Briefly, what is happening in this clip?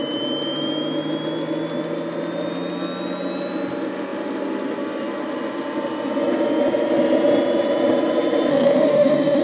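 Wren 100K Pro model jet turbine auto-starting.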